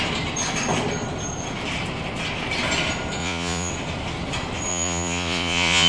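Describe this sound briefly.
Overhead chain conveyor of a hanging chicken-and-duck frying line running: a steady mechanical rattle with irregular clanks from the chain and hooks and a few brief squeals.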